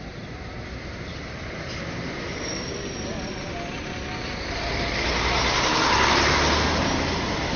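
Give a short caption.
Dense road traffic of motorcycles and container trucks heard from a riding scooter: a steady rumble of engines and tyres.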